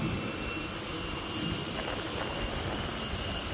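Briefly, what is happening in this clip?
Jet aircraft turbine whine.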